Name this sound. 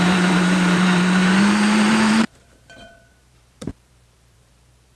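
blender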